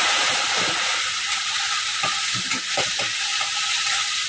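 Chopped onion, ginger, garlic and green chilli sizzling in oil in a karahi just after a little water has been added to soften them. The hiss is strongest in the first second, and a silicone spatula stirs the pan in a few soft strokes around the middle.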